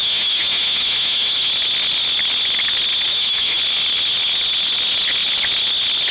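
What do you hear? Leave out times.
A loud, steady high-pitched hiss that runs without a break.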